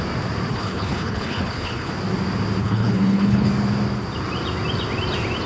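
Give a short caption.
Outdoor ambience: a steady high drone of insects.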